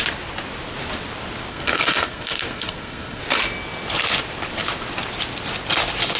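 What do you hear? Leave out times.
Thin plastic parts bag crinkling and small plastic gears and hardware for an RC transmission clicking as they are tipped out onto a paper manual, in a few short separate bursts.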